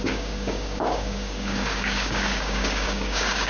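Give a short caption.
Hands kneading soft yeast dough in a plastic bowl: irregular soft squelches and light knocks against the bowl.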